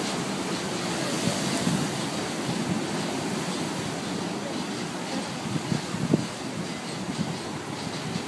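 Rough sea surf breaking and washing against concrete tetrapods on a breakwater: a steady rush of water with a few louder crashes.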